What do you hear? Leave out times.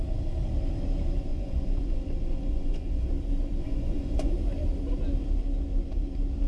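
Steady low rumble of a Boeing 777-200 airliner taxiing, heard inside the passenger cabin.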